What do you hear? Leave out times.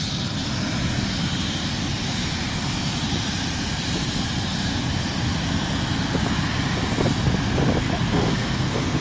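F-16 fighter jet engine running on the runway with a high whine over a low rumble.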